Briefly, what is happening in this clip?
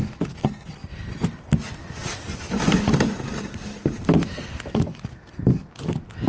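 Wind buffeting the phone's microphone.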